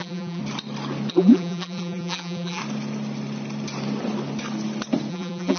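Concrete pump running with a steady low drone while it delivers concrete through the hose. Over it come frequent irregular clinks, knocks and scrapes of shovels and steel tools working the wet concrete among the rebar.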